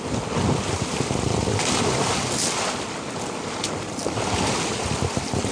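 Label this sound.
hot tub water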